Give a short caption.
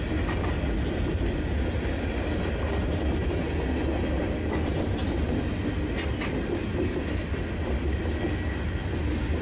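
Freight train of tank cars, covered hoppers and boxcars rolling past: a steady heavy rumble of steel wheels on rail, with the clickety-clack of wheels crossing rail joints.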